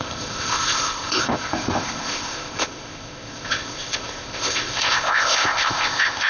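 Hard plastic clicks and knocks as an RV shower faucet's plastic housing and valve are handled and fitted together, with a quick run of clicks near the end.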